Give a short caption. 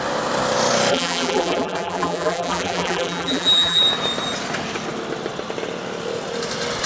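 A steady stream of motor scooters riding past one after another, their small engines swelling and fading as each goes by, with the odd van or car among them. A short high-pitched beep sounds late on.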